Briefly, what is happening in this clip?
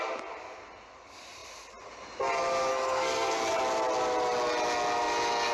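Norfolk Southern SD70ACU locomotive's chime horn sounding as it passes.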